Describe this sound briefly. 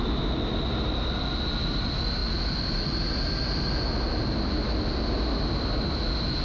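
Vertical wind tunnel running: steady rush of air from its fans, with a high whine that drifts slightly up and down in pitch.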